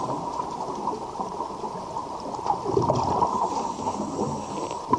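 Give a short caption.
Muffled underwater sound of a scuba diver's regulator.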